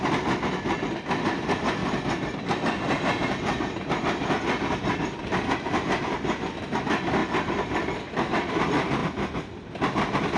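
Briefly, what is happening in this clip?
Freight cars of a mixed freight train, tank cars and covered hoppers, rolling past.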